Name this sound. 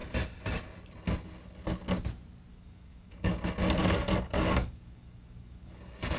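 hobby knife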